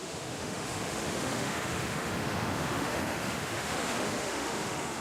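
A steady rush of ocean surf, swelling in over the first second and easing slightly near the end.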